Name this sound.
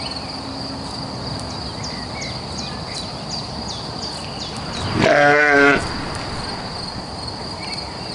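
sheep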